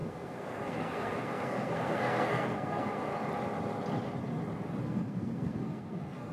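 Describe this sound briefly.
SCT T class diesel locomotive T404 running steadily as it moves slowly while shunting wagons, its engine a constant drone, with a few sharp clicks and wind rumbling on the microphone.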